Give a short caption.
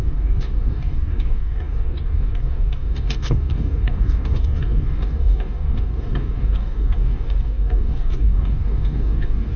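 Steady low road and engine rumble heard inside a vehicle's cab as it drives on a snow-packed road.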